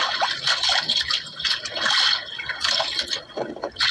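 Sea water splashing and lapping against the hull of a small wooden outrigger boat in uneven bursts.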